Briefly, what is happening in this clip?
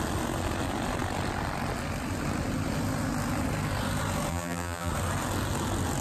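A pack of quarter midget race cars lapping a small oval, their small single-cylinder engines buzzing together.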